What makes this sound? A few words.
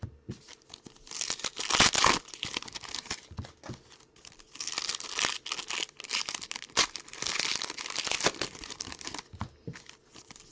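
card wrapper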